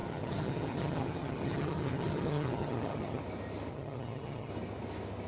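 TVS Apache RTR 160 BS6's single-cylinder fuel-injected engine idling steadily at about 1,500 rpm. The idle holds at one speed without missing now that the dust-clogged throttle body has been cleaned.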